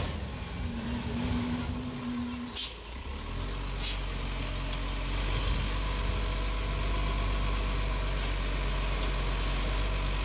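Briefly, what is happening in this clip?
Iveco side-loader garbage truck's diesel engine idling.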